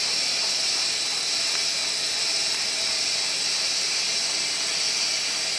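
CKPE-1200 bubble film machine running: a steady mechanical noise with a strong, even hiss.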